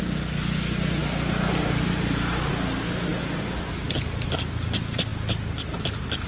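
Dry leaf litter crackling in a run of quick, light clicks about halfway through, as a macaque walks over it, above a steady low hum.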